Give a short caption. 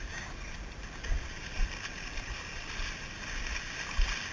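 Feet sloshing and splashing through a shallow pool of muddy water, with irregular dull thumps from the steps.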